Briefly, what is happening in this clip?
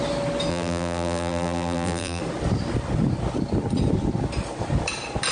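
Spoons and forks clinking and scraping on plates while eating.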